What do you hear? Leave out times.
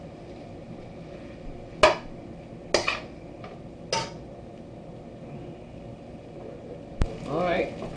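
Slotted metal spatula stirring rice in a stainless steel wok.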